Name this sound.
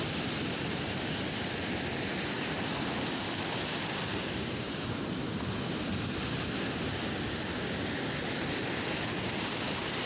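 ocean waves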